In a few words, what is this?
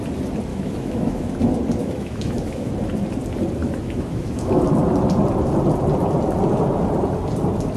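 thunderstorm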